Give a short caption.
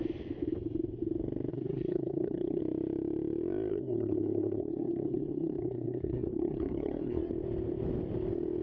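Motocross bike engine running hard at high revs, heard from the rider's helmet.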